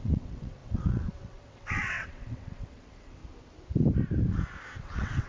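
Crows cawing overhead: one call about two seconds in, then a run of calls in the second half. Gusts of wind rumble on the microphone underneath.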